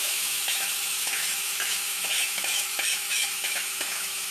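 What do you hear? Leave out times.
Jackfruit pieces in masala sizzling in hot mustard oil in a kadhai, the sizzle easing off gradually, with a spatula scraping and clicking against the pan as they are stirred.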